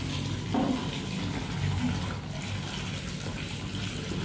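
Rice being washed by hand in a steel bowl of water: steady swishing and splashing of water, with one louder splash about a second in.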